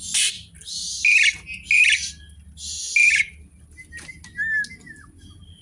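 Asian pied starling (jalak suren) calling: about four loud, harsh, scratchy calls in the first few seconds, then a few faint thin whistled notes.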